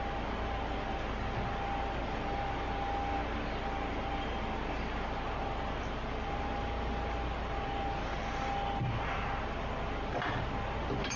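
Steady background hiss and low hum with a faint, thin steady tone running through it. Near the end come a few short light knocks, as lemon halves are set down on a plastic cutting board.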